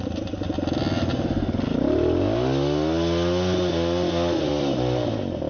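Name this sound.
motorcycle engine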